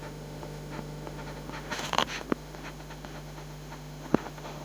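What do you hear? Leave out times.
A fingertip tapping and sliding on a phone touchscreen, heard as scattered faint clicks and a few short scratchy rubs, over a steady low electrical hum.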